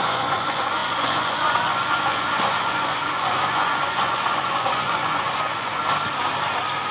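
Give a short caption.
Small battery motor of a rechargeable portable blender bottle running steadily, its blades churning banana, milk and sugar into a shake.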